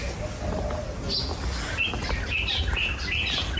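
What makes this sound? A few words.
bird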